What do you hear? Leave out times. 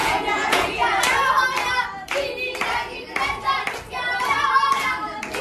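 Punjabi giddha.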